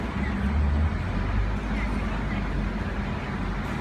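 Urban outdoor ambience: a steady low rumble of road traffic and idling engines, strongest in the first couple of seconds, with a faint murmur of background voices.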